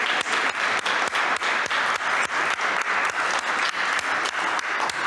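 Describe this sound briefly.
Congregation applauding.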